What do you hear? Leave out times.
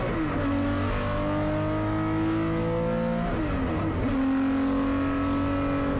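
Porsche 911 Group 4 race car's air-cooled flat-six, loud inside the cockpit, driven hard uphill. The engine note climbs and drops sharply about half a dozen times at gear changes and lifts for corners, holding near steady between.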